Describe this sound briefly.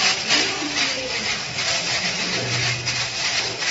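Water in a toilet bowl swishing and lapping as a gloved hand stirs it.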